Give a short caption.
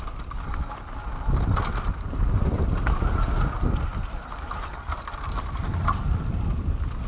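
Mountain bike descending a dirt downhill trail at speed: wind buffeting the microphone over the rumble of tyres on dirt, with scattered rattles and knocks from bumps.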